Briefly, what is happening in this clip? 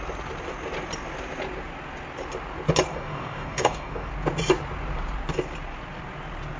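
Thick pearl millet porridge bubbling in a steel pot while a steel spoon stirs it: about eight sharp clinks and pops scattered over a steady low hiss.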